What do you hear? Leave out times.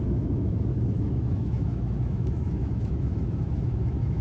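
Airliner cabin noise: a loud, steady low rumble of jet engines and airflow heard from inside the passenger cabin.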